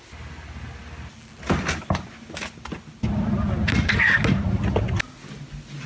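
A few scattered knocks and thumps, then a basketball bouncing twice on an outdoor court, two sharp smacks about half a second apart.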